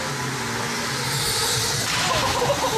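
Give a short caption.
Go-karts running around an indoor track.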